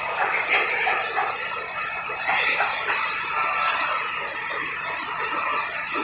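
Steady hissing rush of airport noise, heard through terminal glass: jet airliners running on the apron, with no single event standing out.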